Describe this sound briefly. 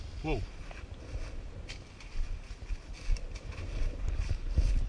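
Footsteps crunching through dry corn stubble.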